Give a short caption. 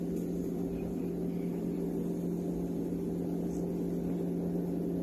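A steady low electrical hum, with a few faint clicks.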